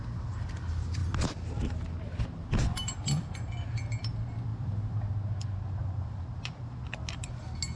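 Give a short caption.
Metal climbing gear on a trad rack, carabiners and cams, clinking and jangling in scattered sharp clicks.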